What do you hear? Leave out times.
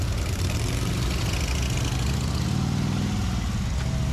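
Several Harley-Davidson V-twin touring motorcycles idling and pulling away as a group, a deep steady engine rumble.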